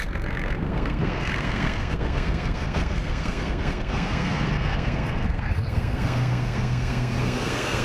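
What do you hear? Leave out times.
Wind and airflow rushing loudly over the onboard microphone of an Art-Tech Diamond 2500 radio-controlled electric motor glider in flight. Under it runs the steady low drone of its electric motor and propeller.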